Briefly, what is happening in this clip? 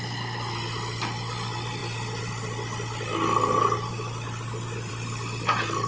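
JCB 3DX backhoe loader's diesel engine running with a steady drone while the backhoe works. A few short louder swells and a sharp knock or two come through.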